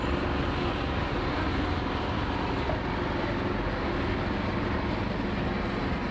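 Steady, loud street noise with a low rumble, traffic-like and unbroken, with no single event standing out.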